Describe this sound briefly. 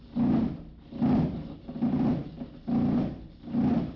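Plastics granulator running while grinding plastic film.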